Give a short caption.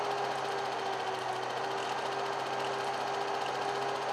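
Film projector running.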